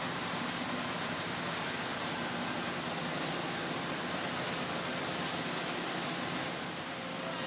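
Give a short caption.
Somero S-840 ride-on laser screed's engine running steadily as the machine screeds wet concrete: an even engine hum under a dense hiss.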